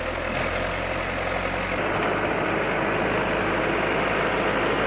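Backhoe loader's diesel engine running steadily while it works a road cut, a dense, even noise with a low hum underneath that cuts off near the end.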